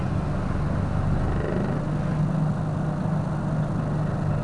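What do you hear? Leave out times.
A double-decker bus's diesel engine running steadily with a low hum.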